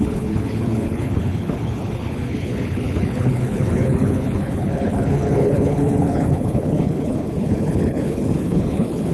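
The Train Jaune, an electric metre-gauge train, rolling past close by: a steady rumble of wheels on rails with a low hum, growing a little louder about halfway through.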